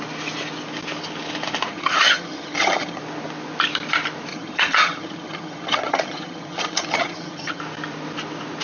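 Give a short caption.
Hands handling a small plastic-wrapped AA battery and the plastic battery compartment of a Takstar SGC-598 shotgun microphone while fitting the battery.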